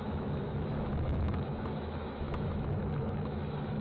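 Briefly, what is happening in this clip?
Wind rushing over the microphone of a camera mounted on a moving mountain bike, mixed with the rumble of its tyres rolling on the road.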